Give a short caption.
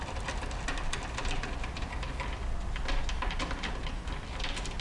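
Scattered small metal clicks and clinks of a hand tool and bolts as the bolts on the reinforcing bars of a Toyota Prius hybrid battery pack are loosened and taken out, with a handful of sharper clinks among them.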